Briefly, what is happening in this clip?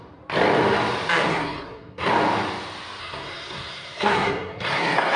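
Handheld electric drill/driver run in repeated short bursts, each spinning up sharply and winding down, as it backs screws out of the housing of a metal cut-off saw.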